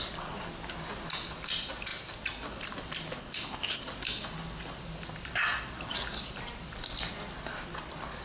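Mouth sounds of biting into and chewing a cooked octopus head: irregular wet clicks and smacks, with one longer squelch about five seconds in.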